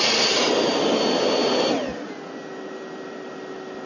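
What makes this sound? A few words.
airbag fan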